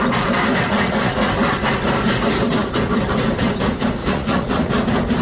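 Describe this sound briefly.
Two 1875 wood-burning steam locomotives working hard up a steep grade, their exhaust chuffing quickly and heavily.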